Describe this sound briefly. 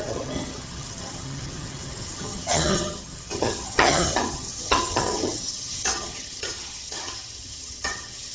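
Chopped green chilies sizzling in hot oil in a frying pan while a metal spatula stirs, scraping and knocking against the pan.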